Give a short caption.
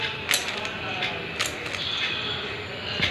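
Handling of a plastic-wrapped infrared remote control: scattered light clicks and plastic rustling as its buttons are pressed.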